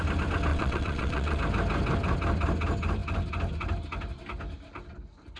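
Narrowboat's diesel engine running at low revs, with an even, rapid beat, fading away about four seconds in.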